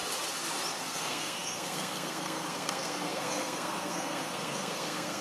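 Steady outdoor ambience of buzzing insects, with faint short high chirps about once a second and a faint low drone underneath.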